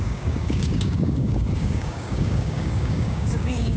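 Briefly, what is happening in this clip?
Wind buffeting a phone's microphone outdoors: a loud, rough, continuous low rumble.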